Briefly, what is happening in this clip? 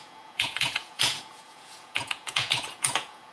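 Keystrokes on a computer keyboard.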